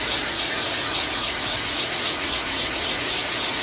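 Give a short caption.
Cloth rubbed quickly back and forth over the plastic underside of a laptop case, scrubbing off a sticky residue.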